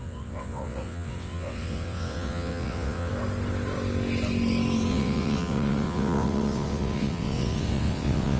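An engine running steadily, its hum getting gradually louder as it draws nearer.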